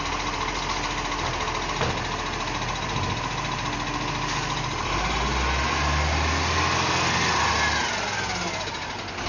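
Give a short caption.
Diesel engine of an Iveco Acco side-loader garbage truck running while its hydraulic arm lifts and empties organics bins.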